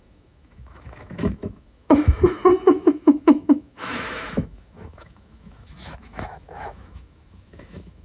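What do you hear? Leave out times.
Silver Bengal cat chirping and meowing.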